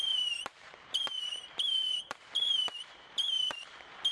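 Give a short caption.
A Saturn-missile firework battery (8 mm, 100 shots) firing whistling missiles in a fast, steady series.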